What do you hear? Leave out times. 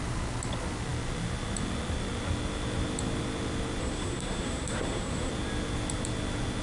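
Computer mouse clicking.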